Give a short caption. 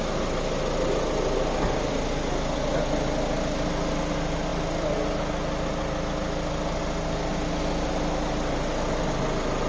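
Toyota ProAce City van's engine idling steadily.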